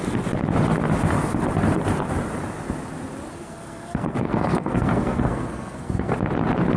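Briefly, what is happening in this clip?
Large aerial firework shells bursting in salvos.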